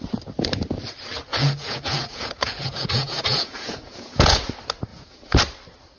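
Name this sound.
hand saw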